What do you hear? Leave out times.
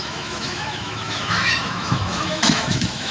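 Stainless-steel kitchenware knocked.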